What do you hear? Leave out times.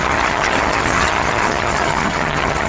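Audience applauding: many hands clapping in a steady, dense wash.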